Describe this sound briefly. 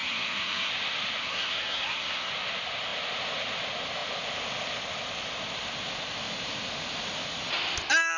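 Heavy ocean surf breaking and rushing, with wind on the microphone: a steady, even noise.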